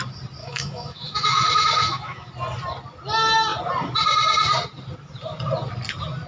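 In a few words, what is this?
goat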